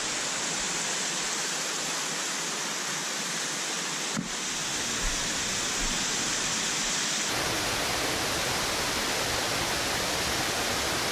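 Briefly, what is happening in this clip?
Small waterfalls rushing steadily over rock into a churning pool, an even wash of water noise whose tone shifts abruptly a few times.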